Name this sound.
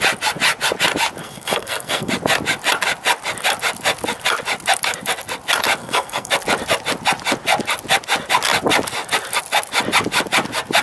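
hacksaw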